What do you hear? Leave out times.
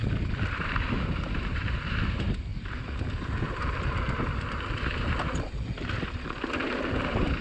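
Wind buffeting the camera microphone and tyres rolling over a dirt and gravel trail on a fast mountain-bike descent, a loud steady rush with a hiss that comes and goes.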